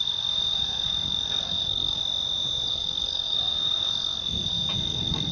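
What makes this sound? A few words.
insects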